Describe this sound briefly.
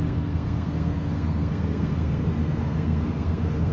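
Bus engine and road noise heard from inside the passenger cabin while driving: a steady low rumble, with the engine's pitch slowly drifting up and down.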